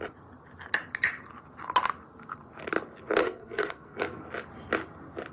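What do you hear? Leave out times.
Close-up crunching of a person biting and chewing chunks of white chalk.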